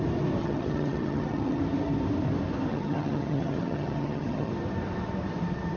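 Kawasaki C151A electric multiple unit train running, a steady rumble with a low motor hum that dips slightly in pitch about one and a half seconds in.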